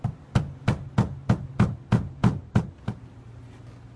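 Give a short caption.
Claw hammer tapping Atlas track nails through the ties of model railroad track into the wooden layout base.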